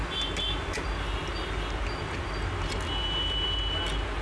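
A few small, sharp clicks and taps from a screwdriver and fingers working on a laptop motherboard as a processor is fitted, over a steady low background rumble.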